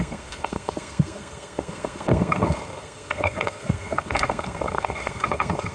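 Rustling and snapping of leaves and twigs in fallen storm-downed tree branches, irregular crackles with a sharp knock a little over two seconds in.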